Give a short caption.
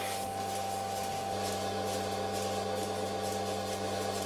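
Milking-machine vacuum system running in a milking parlour.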